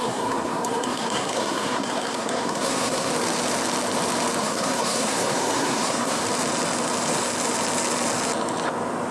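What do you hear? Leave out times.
Stick (MMA) welding arc burning a 2.5 mm Böhler Fox CN 23/12-A (309L rutile-coated chrome-nickel) electrode at about 80 amps, running steadily. It is a continuous, even sizzle whose brightness steps up and down a few times.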